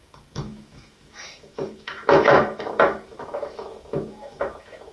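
Small plastic toy figurines and a plastic capsule handled and set down on a table: a few soft knocks and rustles, the loudest about halfway through.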